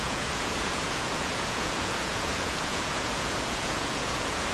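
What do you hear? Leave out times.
Fast mountain river rushing through boulder rapids: a steady, unbroken rush of white water.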